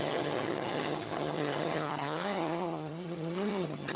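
A World Rally Car's turbocharged four-cylinder engine at speed on a gravel stage: a loud rush of engine and gravel noise as it passes, then the engine note rises and falls again and again with the throttle, broken by two sharp cracks.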